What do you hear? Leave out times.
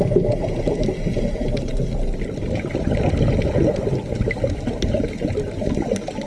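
Underwater sound of a scuba diver's breathing.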